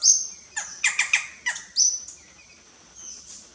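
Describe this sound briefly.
Barred forest-falcon calling.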